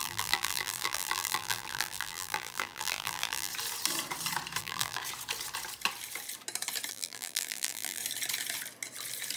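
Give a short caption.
Wire whisk beating a wet yogurt-and-tomato spice marinade in a stainless steel bowl: rapid, continuous clicking and scraping of the wires against the metal.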